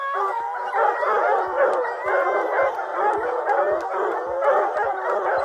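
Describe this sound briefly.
A pack of bear hounds bawling and barking treed at a bear up a pine, many voices overlapping with no let-up.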